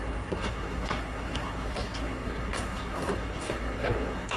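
A person chewing a mouthful of pechay greens in coconut-milk sauce with the mouth close to the microphone: irregular wet smacks and clicks, the loudest a little after the start.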